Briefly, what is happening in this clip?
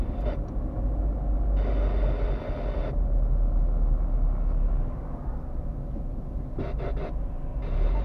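Car driving heard from inside its cabin.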